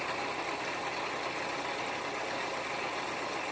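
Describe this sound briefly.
Truck-mounted crane's engine running steadily, an even drone with no changes.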